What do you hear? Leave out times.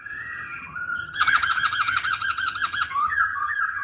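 Masked laughingthrush (poksay Hongkong) singing.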